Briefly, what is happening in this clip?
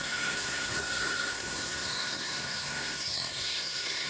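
A handheld electric power tool spins up with a quickly rising whine.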